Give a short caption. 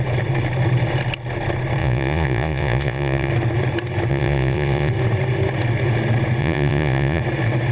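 Legends race car's Yamaha 1250 cc four-cylinder motorcycle engine running hard at racing speed, loud and steady inside the cockpit.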